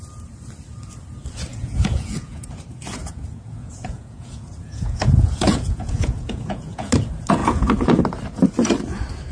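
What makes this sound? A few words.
handling noise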